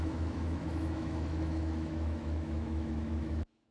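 Road grader's diesel engine running steadily and loud, a low rumble with a steady drone over it, cut off abruptly near the end.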